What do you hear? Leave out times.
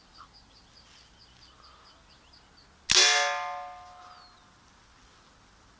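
Gamo PT-85 CO2 air pistol firing four shots at a large plastic bottle, each a sharp crack with a short ringing tail.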